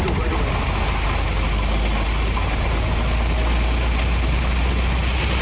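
Hino 500 truck's diesel engine droning steadily, heard inside the cab while driving, under a steady hiss of heavy rain and tyres on the wet road.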